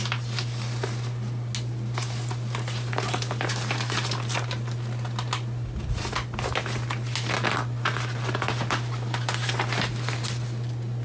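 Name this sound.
paper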